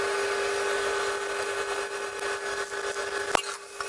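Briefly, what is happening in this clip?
Seafood cooking in a steel wok: a steady hiss of simmering over a steady hum, broken by clinks of metal tongs and the lid against the pan.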